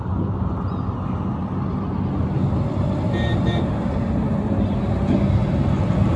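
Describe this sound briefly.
Mahindra Thar's engine running at low revs as the SUV crawls over a concrete road divider, with a steady low drone.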